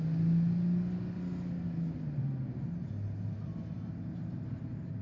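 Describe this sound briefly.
Bus engine heard from inside the moving bus, with road noise.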